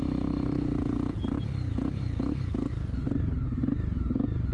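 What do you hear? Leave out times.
Honda XR250 Tornado trail bike's single-cylinder four-stroke engine running steadily while being ridden on a dirt trail.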